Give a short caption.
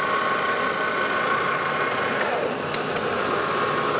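Lodge & Shipley metal lathe running with a steady, multi-toned hum, spindle turning for a light finishing pass.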